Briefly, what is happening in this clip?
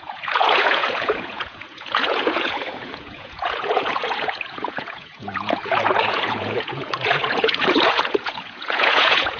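Someone wading through shallow tide-pool water, a swishing slosh with each step.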